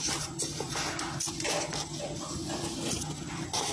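Phone handling noise: scattered light clicks and taps of fingers on a handheld phone, the sharpest about one and a half seconds in, over a faint steady room hum.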